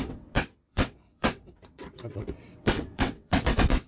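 Hammer blows on a hand impact screwdriver, each strike sharp and metallic, driving the bit into a seized door set screw to turn it loose. There are about ten strikes: four spaced out, a pause, then a quicker run of six near the end.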